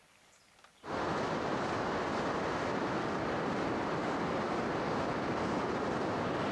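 Rough surf breaking on a sandy beach, with strong wind buffeting the microphone: a dense, steady rush of noise that starts abruptly about a second in.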